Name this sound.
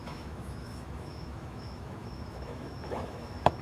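camera mount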